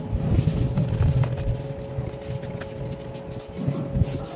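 Tissue rubbing over a laptop's aluminium deck and screen edge: an irregular dry wiping, with a faint steady hum underneath.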